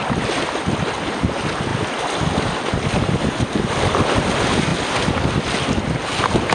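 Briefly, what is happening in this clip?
River water rushing and splashing around a packraft running a shallow riffle, with wind buffeting the microphone and occasional paddle splashes.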